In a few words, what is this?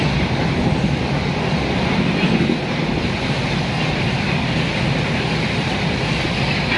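train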